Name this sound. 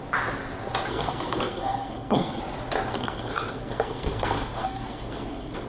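handling noise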